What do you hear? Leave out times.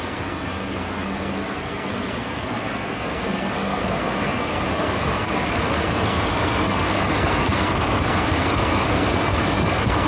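2008 Hummer H3's 3.7-litre inline five-cylinder engine idling steadily.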